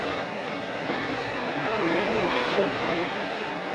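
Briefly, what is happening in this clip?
Seawater rushing and churning in the foaming wash along a moving ship's hull, with wind. The rush swells and eases in surges.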